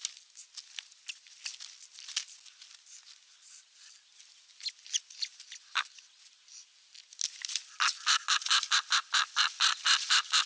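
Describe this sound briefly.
Scattered faint clicks and short chirps from the nest.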